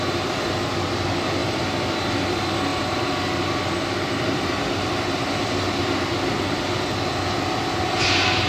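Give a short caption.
Stretch-film making machine running: a steady mechanical hum with a thin high whine.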